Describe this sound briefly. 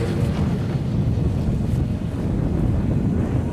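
Steady wind rumbling on the microphone of a moving chairlift.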